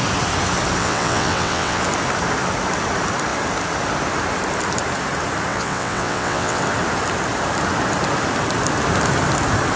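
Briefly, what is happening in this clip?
Heavy tropical rain pouring steadily, a constant dense hiss of rain falling on a wet road.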